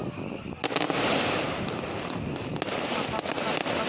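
Fireworks display: a sharp bang about a second in, then continuous crackling with many small pops from the bursting shells.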